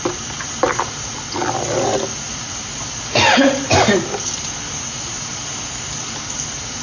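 A person coughing twice, about half a second apart, the loudest sounds here. Before that, a few light clicks of a steel ladle against a clay pot as the curry is stirred, over a steady low hiss.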